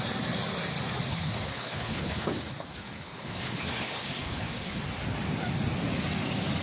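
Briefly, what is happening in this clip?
A burning vehicle wreck exploding.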